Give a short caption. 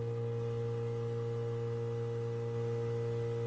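CNC machining centre milling 4140 pre-hard steel with a 3/4-inch backdraft end mill, its spindle at 3500 RPM semi-finishing the pocket walls: a steady hum of several constant tones from the cut.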